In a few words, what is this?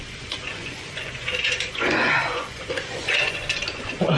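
voice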